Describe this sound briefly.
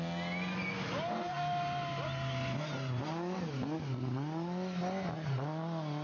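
Rally car engines revving hard through tight bends, the pitch climbing and dropping again and again with throttle and gear changes, with tyre squeal.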